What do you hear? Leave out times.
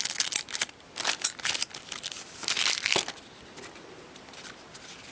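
Foil trading-card packs being torn open and crinkled by hand, with the cards inside slid and riffled through; irregular rustling in spells, with a few single sharp clicks.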